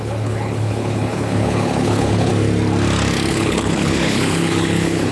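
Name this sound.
vehicle engine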